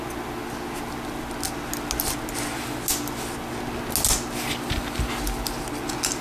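Brittle, decades-old plastic wrapping on a ration cereal bar being handled and cracked open. Scattered small crackles and clicks, one sharp crack about three seconds in and a louder cluster a little after four seconds, over a steady low hum.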